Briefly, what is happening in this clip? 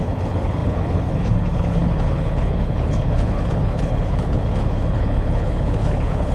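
Semi truck's diesel engine running steadily at low speed, heard from inside the cab, as the truck creeps forward through a narrow doorway.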